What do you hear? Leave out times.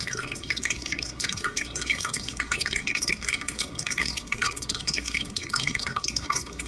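Water dripping and trickling in a steady, dense patter of small drops, with a low steady hum underneath.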